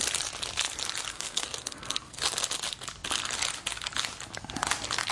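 Packaging wrap crinkling and crackling continuously as a new replacement fuel pump is unwrapped by hand.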